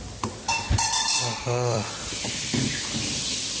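Refrigerator freezer door and drawers being opened and shut: a thump right at the start and a couple of sharp clicks in the first second, then a steady hiss in the second half.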